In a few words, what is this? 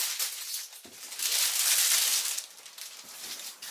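plastic wrapping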